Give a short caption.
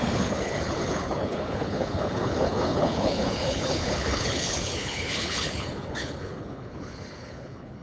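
Canadian National manifest freight train's tank cars rolling past close by, a steady loud clatter and rumble of steel wheels on the rails.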